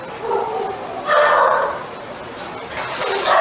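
A household pet's voice: two short calls about a second apart, the second louder.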